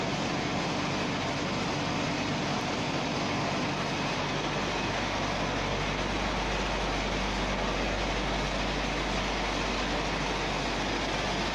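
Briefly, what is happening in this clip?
A biomass carbonization plant running: its conveyors, feeder and motors make a steady mechanical hum with a constant rushing noise.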